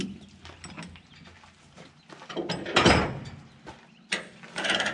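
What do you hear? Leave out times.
Ratchet tie-downs holding a compact track loader to a trailer being worked by hand, their pawls clicking in quick runs with short pauses and the odd knock of hardware.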